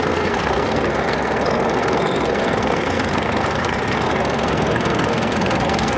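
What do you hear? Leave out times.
Vintage tractor engines running steadily at low revs as a grey McCormick-Deering tractor drives slowly close by.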